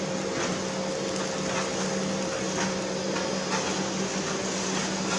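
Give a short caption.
Spindleless wood veneer peeling machine and its veneer conveyor running: a steady mechanical hum with a constant low tone.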